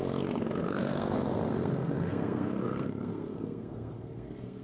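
A motorcycle engine passing close by, growing loudest one to two seconds in and then fading away.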